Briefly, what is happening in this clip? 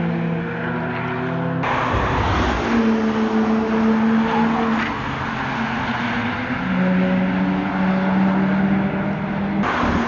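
Several cars driven hard past on a race track, one after another. Their engines rev up and down through the gears and under braking, and the sound changes abruptly several times.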